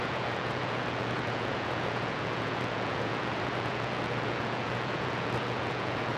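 Loud, steady hiss of band static from a CB radio's speaker as it receives between transmissions, with a low steady hum under it.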